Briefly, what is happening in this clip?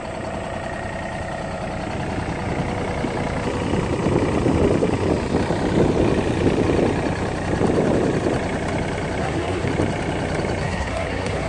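The Yanmar diesel engine of a John Deere 35D mini excavator idling steadily.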